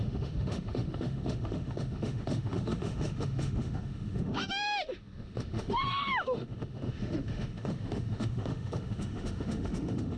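Summer luge sled speeding down a stainless-steel trough track: a steady rumble of the wheels with rapid rattling clicks over the track. About halfway through come two short high-pitched squeals that rise and fall in pitch.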